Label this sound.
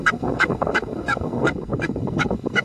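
turkey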